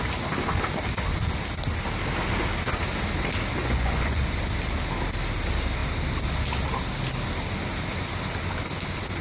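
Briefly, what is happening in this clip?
A rain downpour falling steadily on paving and garden plants, with many close drops ticking.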